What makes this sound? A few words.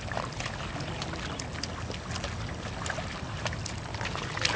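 water splashing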